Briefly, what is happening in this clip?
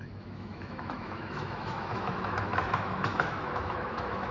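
Large-scale model train, an electric locomotive hauling a metal serving wagon, running along metal rails.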